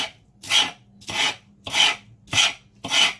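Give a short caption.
A metal fork's tines raked repeatedly along spring onion stalks on a cutting board, scraping the green tops into fine shreds.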